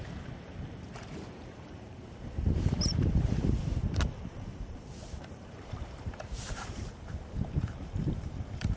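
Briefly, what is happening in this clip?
Wind buffeting the microphone over open water, in uneven low gusts.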